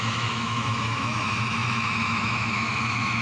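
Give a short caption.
Multirotor crop-spraying drone flying over the field: a steady propeller hum and whine that holds level throughout.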